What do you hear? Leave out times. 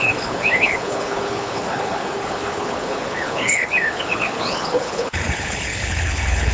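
Wild songbirds singing in short, scattered chirps over a steady background hiss.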